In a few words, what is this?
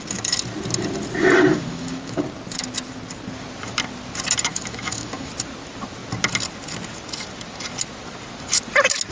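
pliers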